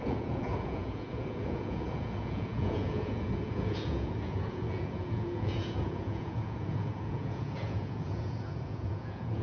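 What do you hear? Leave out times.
London Underground train running on the rails.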